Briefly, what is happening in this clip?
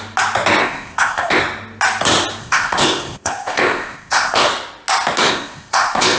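Table tennis ball in a fast solo rally against a thin MDF rebound board.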